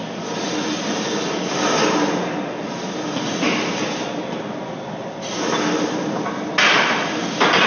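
Loaded steel barbell clanking into the hooks of a squat rack, a sharp metal bang about six and a half seconds in followed by a smaller rattle of the plates a second later, after several hissing breaths between back-squat reps.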